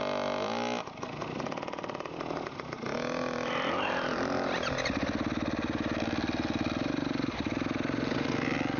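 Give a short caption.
A 2021 GasGas MC450F's 450cc single-cylinder four-stroke engine riding through sand, revving up and down over and over as the throttle is worked.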